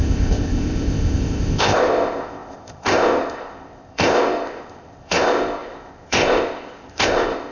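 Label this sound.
handgun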